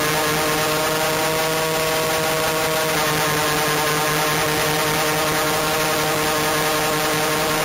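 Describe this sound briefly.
Radio-controlled model Heinkel He 219's motors and propellers running in flight, picked up by a camera on the airframe.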